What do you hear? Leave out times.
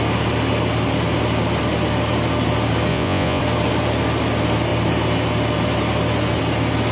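Fortified rice kernel making machinery running: the extruders and the motors of the line give a steady, loud machine hum with a broad hiss over it.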